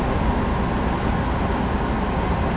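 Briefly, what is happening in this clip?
Steady low room hum and hiss with no distinct sound events; the soft seedling plugs being set into the plastic holder make no clear sound.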